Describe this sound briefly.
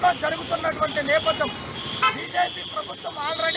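A man making a speech in Telugu into a microphone.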